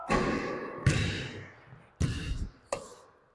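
Basketball bouncing on the court, four bounces at uneven spacing, each with a short ringing tail.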